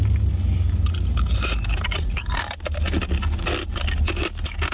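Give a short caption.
Crushed ice scraping and crackling in a plastic tub as fingers dig through it.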